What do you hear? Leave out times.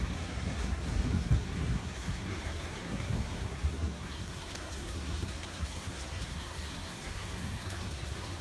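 Heavy thunderstorm rain pouring steadily.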